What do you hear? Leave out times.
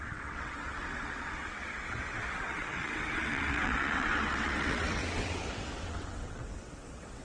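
A vehicle passing by.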